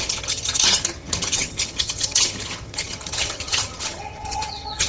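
A wrapper crinkling and rustling as it is handled, with irregular sharp crackles; the loudest comes just under a second in.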